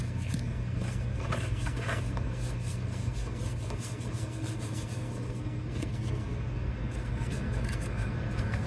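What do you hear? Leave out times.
Scrubbing of dirty, foam-soaked engine-bay parts by hand, a run of short scratchy strokes and clicks over a steady low hum.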